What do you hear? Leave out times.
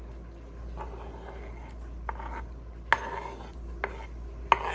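Metal spoon scraping chopped vegetables across a bamboo cutting board and clinking against a ceramic dish: a scatter of short scrapes and clicks.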